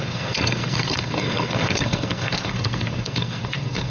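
Scattered light clicks and taps, about ten in all and the sharpest about half a second in, from a hand shifting a plastic pin tray that holds lock pins and a ring of keys, with the keys clinking; a low steady hum underneath.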